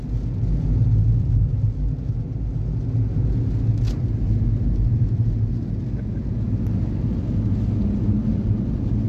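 Steady engine and tyre noise inside a car's cabin, driving on a rain-wet road. There is one short click about four seconds in.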